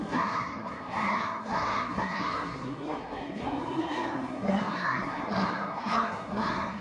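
A group of young children singing loudly together, close to shouting, in a steady rhythmic chant.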